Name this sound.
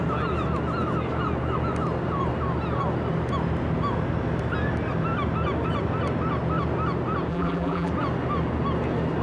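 diesel locomotive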